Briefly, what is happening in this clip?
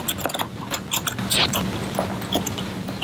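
Small curved scissors snipping and picking at the cut yarn pile of a tufted rug: an irregular run of short crunchy snips and scrapes, over a faint steady hum.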